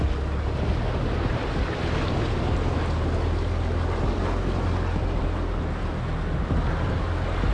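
Muddy river water rushing and splashing along the side of an off-road vehicle as it fords a shallow river, with wind buffeting the microphone and a steady low rumble underneath.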